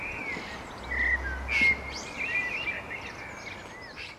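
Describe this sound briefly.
Small birds chirping and singing steadily in the background, many short calls one after another.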